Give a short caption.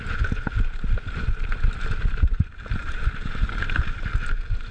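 Mountain bike ridden over a dirt trail, heard from a chest-mounted GoPro: wind buffeting the microphone over tyre and trail rumble, with a steady high tone underneath.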